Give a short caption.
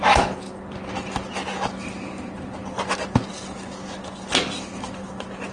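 Small cardboard boxes being handled by a nitrile-gloved hand: scattered light taps, knocks and rubs as the boxes are picked up and set down on a table.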